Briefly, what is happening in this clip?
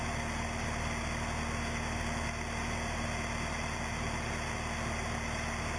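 Cessna 172's piston engine and propeller running steadily in flight, heard from a strut-mounted GoPro with heavy wind rush over the housing. The steady hum never changes in pitch.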